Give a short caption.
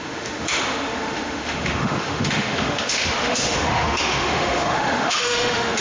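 Wrenches clinking and tapping on the bolts and nuts of a steel rack frame as the nuts are loosened: eight or nine sharp, irregular metal clicks.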